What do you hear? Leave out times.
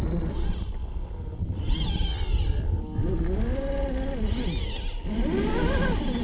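Electric motor and gearbox of a scale RC rock crawler whining, the pitch rising and falling over and over as the throttle is worked on a rocky climb.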